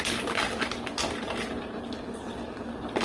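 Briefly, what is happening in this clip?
A metal fork working beaten egg in a plastic bowl.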